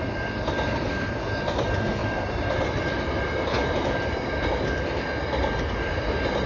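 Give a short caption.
Pacific National container freight train passing: a steady rumble and clatter of wagons and wheels on the rails, with a steady high tone over it.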